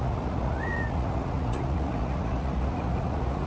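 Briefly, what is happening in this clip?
Steady low rumble of background traffic.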